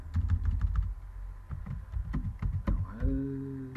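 Computer keyboard keys clicking as text is typed: a quick run of taps in the first second and a few more about two seconds in, over a low steady hum. About three seconds in, a man's voice holds a steady drawn-out 'uhh' for under a second.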